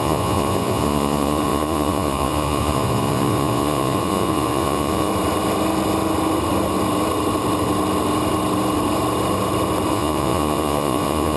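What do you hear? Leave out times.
Dirt-track race car's V8 engine running at low, steady speed, picked up close at the air cleaner so the intake is prominent.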